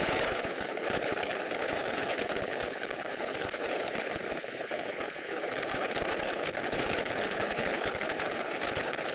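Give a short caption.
Steady, loud running noise of a moving vehicle heard from inside it, a constant rush with fast, dense crackling and rattling.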